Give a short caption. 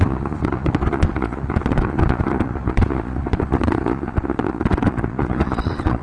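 Fireworks display.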